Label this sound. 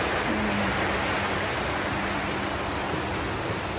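stream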